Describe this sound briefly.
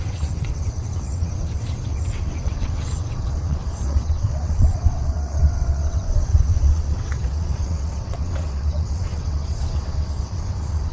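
Insects chirring steadily in a high, fine, continuous trill over a low outdoor rumble.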